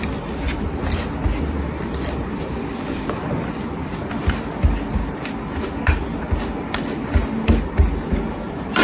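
Steel spoon spreading mashed boiled chicken over toasted bread: faint scraping with scattered light clicks, and two sharper clicks near the end.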